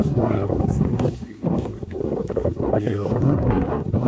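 Wind buffeting the microphone over steady rain, with a brief lull about one and a half seconds in.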